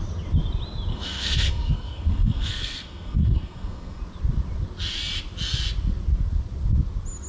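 A crow cawing: a few short harsh calls, one about a second in, one near three seconds and two close together about five seconds in. Low knocks and rumble sound underneath.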